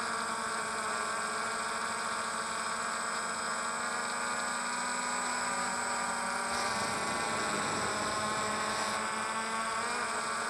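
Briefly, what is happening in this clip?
DJI Phantom quadcopter's motors and propellers whining steadily in flight, heard from the camera on board.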